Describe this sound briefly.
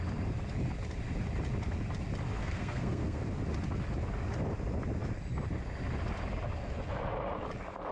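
Wind rushing over an action camera's microphone on a mountain bike descending a dirt and gravel trail, mixed with the tyres' rolling rumble and rattling knocks from the bike over rough ground.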